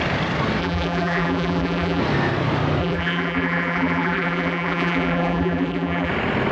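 Steady city traffic noise from motorcycles and cars passing on a road bridge, with a couple of faint high steady tones over it about three seconds in and again near the end.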